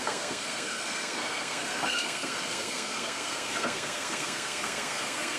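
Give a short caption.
Steady hiss of escaping steam from RSH National Coal Board No.49, a saddle-tank steam locomotive.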